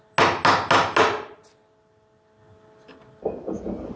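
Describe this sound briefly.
A hammer striking a chisel to chop dovetail waste out of a wooden board. Two sharp blows.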